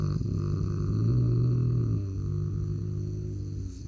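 A man's low, drawn-out hum, a closed-mouth 'mmm' held for nearly four seconds, starting suddenly and rising slightly in pitch in the middle.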